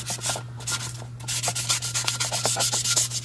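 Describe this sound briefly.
Hand-sanding the plastic body of a model car kit, in fast back-and-forth scraping strokes with a few short pauses: scuffing the bare plastic ahead of primer.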